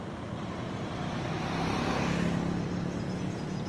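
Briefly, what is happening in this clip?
A few sharp knocks.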